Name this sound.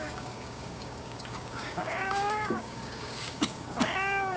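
cat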